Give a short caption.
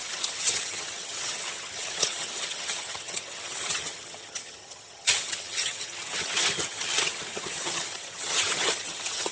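Leaves, twigs and vines rustling and crackling in dense forest undergrowth, in irregular bursts over a steady high hiss.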